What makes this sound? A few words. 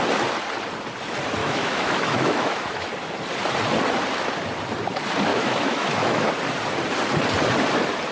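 waves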